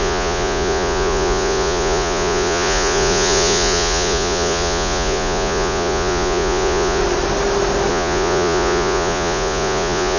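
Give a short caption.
Self-service dog wash station's machinery running: a steady whirring noise with a constant hum.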